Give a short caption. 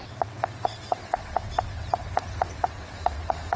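A knife chopping vegetables on a plastic cutting board.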